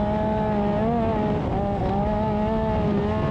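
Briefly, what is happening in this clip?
Dune buggy engine heard from the cockpit while driving on sand, its pitch rising and falling with the throttle.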